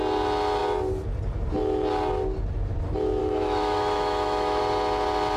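Diesel locomotive air horn sounding three blasts, a chord of several notes held steady: a long one, a short one, then a longer one, over the low rumble of the moving train.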